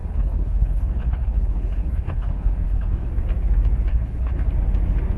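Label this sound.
ship horn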